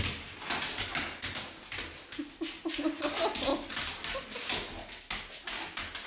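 Excited dog jumping around a person: quick repeated scuffling and breathy sounds, with a short whimpering whine a little past two and a half seconds in.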